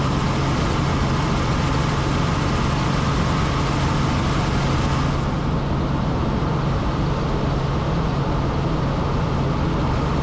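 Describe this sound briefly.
Helicopter in flight: a loud, steady drone of turbine and rotor with a constant low hum underneath.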